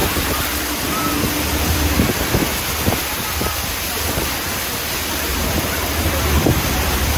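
Wind buffeting the microphone on an open boat deck, over a steady rush of churning river water and a low rumble underneath, with short gusts throughout.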